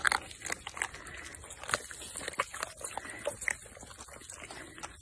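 A litter of puppies eating dry kibble from a shared metal pan: a busy, irregular run of crunches, chomps and small clicks.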